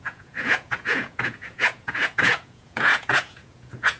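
Fabric paint being rubbed through a silk-printing screen onto a silk scarf: a quiet run of short, scratchy rubbing strokes, about two to three a second.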